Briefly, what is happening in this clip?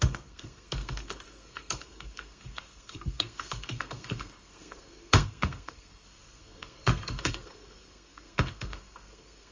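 Typing on a computer keyboard: quick clusters of keystroke clicks in irregular bursts, with short pauses between them.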